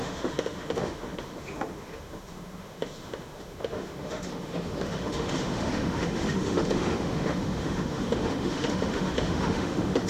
Hermankova ulica, Maribor, Slovenia - fence with vines and wind 1
this stretch of chain link fence was in direct contact with clinging vines that blew in the wind
16 June 2012